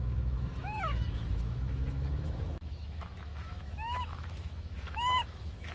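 Young monkey giving three short coo-like calls that arch or fall in pitch, the last the loudest, over a steady low rumble.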